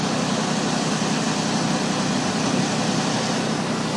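John Deere Gator utility vehicle's engine running steadily as it drives along a paved road, with an even, unchanging low hum.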